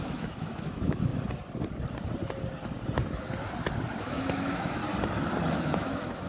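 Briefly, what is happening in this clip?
Garbage truck engine running as the truck drives away, its pitch rising and falling and its sound fading steadily. Wind buffets the microphone, and there are scattered sharp clicks and knocks.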